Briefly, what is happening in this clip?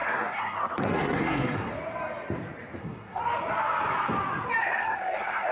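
A wrestler slammed onto the wrestling ring's canvas.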